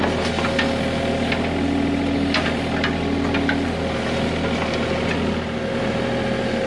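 Mini excavator's diesel engine running steadily, with a dozen or so scattered sharp clinks and knocks from the bucket working in rocky dirt.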